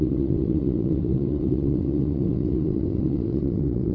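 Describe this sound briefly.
Steady cabin noise of an airliner in its climb after takeoff: an even, unbroken rumble of engines and airflow heard inside the passenger cabin.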